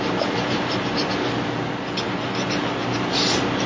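Felt-tip marker drawing on sketchbook paper: faint, short scratchy strokes one after another, with one slightly louder, longer stroke about three and a half seconds in.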